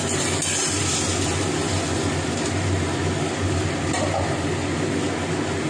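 Sliced onions sizzling steadily as they fry in oil in a kadai over a high gas flame, with a metal spatula clicking against the pan twice near the start and once about three and a half seconds in.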